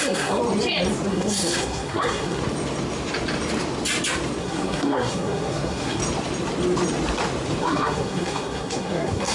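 A household pet's short rising calls, about four of them a few seconds apart, with a few light clicks in between.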